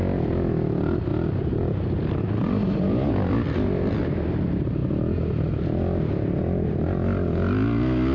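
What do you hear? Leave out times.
Race ATV's engine under hard throttle, revving up and down over and over as it accelerates and backs off, its pitch climbing and falling.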